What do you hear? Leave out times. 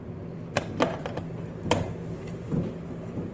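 AA batteries being pressed into the plastic battery compartment of an Echo Wall Clock: several sharp clicks as they seat against the contacts, over a low steady hum.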